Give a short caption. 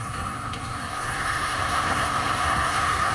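Black+Decker heat gun running on its low setting, its fan blowing with a steady rushing hiss and a high motor whine.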